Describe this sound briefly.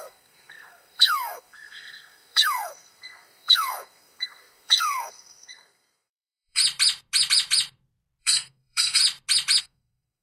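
A sequence of three animal sounds.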